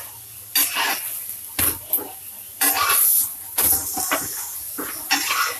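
Steel spatula knocking and scraping against a griddle pan as a paratha is lifted and flipped: about four sharp clacks roughly a second apart, with scraping in between.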